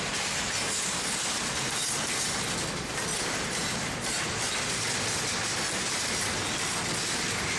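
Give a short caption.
Norfolk Southern double-stack intermodal freight train rolling past, its loaded well cars making a loud, steady rumble of steel wheels on rail, with wheels clicking over rail joints.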